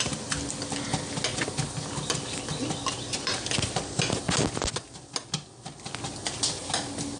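A metal utensil stirring grits in a glass mixing bowl, with irregular scraping and clinking against the glass; the stirring eases off briefly a little after halfway, then resumes.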